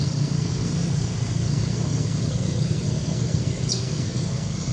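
Steady low rumble, with a brief high chirp about four seconds in.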